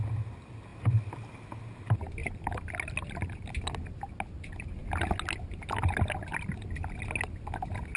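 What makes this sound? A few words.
water splashing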